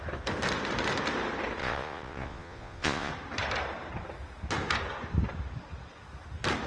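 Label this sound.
fireworks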